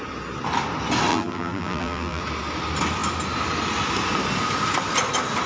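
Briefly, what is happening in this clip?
An empty flatbed truck's diesel engine running as it drives past close by, over a steady machinery hum with a thin high whine.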